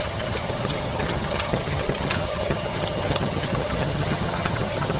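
Hoofbeats of a horse trotting on dirt arena footing, faint irregular thuds, over a low wind rumble on the microphone.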